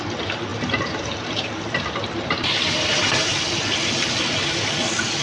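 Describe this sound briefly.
Whole spices (cumin seeds, black cumin, bay leaf, cardamom, cinnamon, cloves) frying in hot oil in an aluminium pot.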